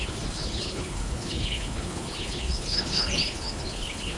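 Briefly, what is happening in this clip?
Songbirds singing at dawn: repeated quick high trills and short chirps from several birds over a quiet, even background.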